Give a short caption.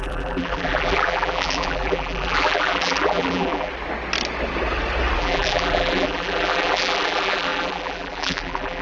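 Water sloshing and splashing as toys are moved through it.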